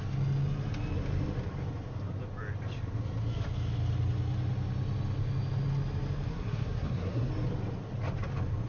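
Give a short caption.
Steady low engine drone and road noise inside a moving vehicle's cab, with a few brief knocks from the ride.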